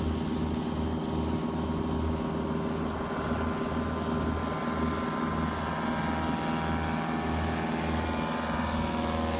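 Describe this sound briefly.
De Havilland Beaver floatplane's radial engine and propeller at takeoff power, growing louder as the plane lifts off the water and comes toward the listener.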